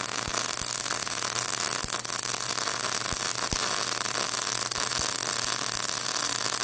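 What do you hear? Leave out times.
MIG (GMAW) welding arc burning steadily: a continuous sizzling hiss with irregular sharp crackles and pops. The bead is being laid at an extreme drag angle.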